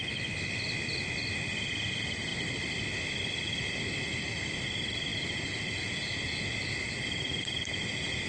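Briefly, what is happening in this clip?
Crickets and other night insects trilling steadily, several high-pitched chirring bands layered together.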